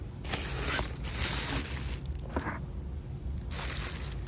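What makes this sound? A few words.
paper packaging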